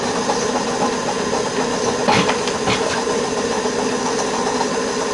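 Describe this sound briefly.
PM Research 6CI model steam engine running steadily on steam.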